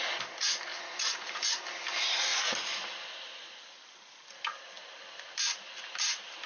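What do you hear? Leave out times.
Steam iron hissing in a series of short spurts of steam.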